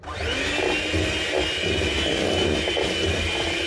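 Electric hand mixer switched on and running steadily with a high whine, its whisk beaters mixing cookie batter in a stainless steel bowl.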